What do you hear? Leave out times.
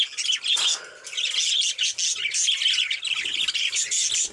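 Male budgerigars chattering and chirping almost without pause, with short squawks mixed in, while they flap and splash in a metal water bowl.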